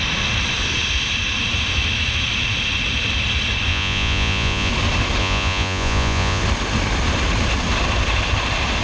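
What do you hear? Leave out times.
Freefall wind rushing and buffeting over a helmet-mounted camera's microphone, loud and steady with no let-up.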